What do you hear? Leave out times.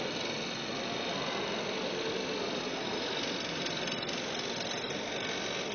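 Wood-turning gouge cutting a spinning piece of olive wood mounted for two-axis (off-centre) turning on a wood lathe.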